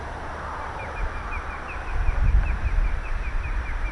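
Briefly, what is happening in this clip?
Osprey alarm calls.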